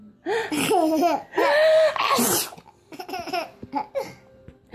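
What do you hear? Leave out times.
A baby laughs in repeated bursts of squealing belly laughs, set off by an adult's repeated fake sneezes.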